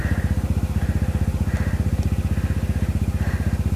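Two-stroke dirt bike engine idling with a fast, even, steady beat.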